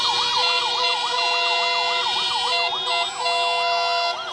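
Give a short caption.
Several emergency-vehicle sirens yelping and wailing over held vehicle horns and running engines. A fast warble runs through most of it.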